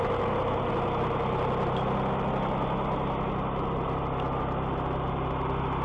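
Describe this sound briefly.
A vehicle engine running steadily.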